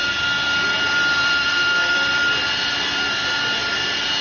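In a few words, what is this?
polisher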